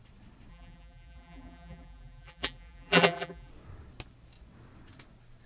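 Plastic Copic alcohol markers being handled: a sharp click about two and a half seconds in, then a short cluster of clacks just after, and a few light ticks later.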